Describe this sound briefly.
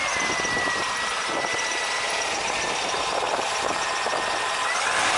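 Chevrolet Corvette 5.7-litre V8 running with the hood open.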